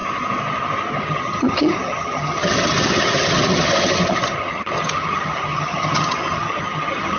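A sewing machine runs a short burst of stitches through the folded skirt fabric, a fast even needle clatter lasting about two seconds from about two and a half seconds in, to tack down a box pleat. A few light clicks follow as the fabric is handled.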